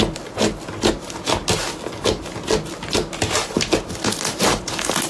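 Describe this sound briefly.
Pink slime kneaded and stretched by hand, giving off a dense, irregular run of sticky pops, clicks and crackles.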